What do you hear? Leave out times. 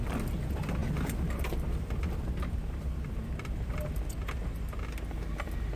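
Heard from inside a vehicle driving slowly over a rough dirt trail: a steady low rumble from the engine and tyres, with frequent clinks, rattles and knocks as it jolts over ruts.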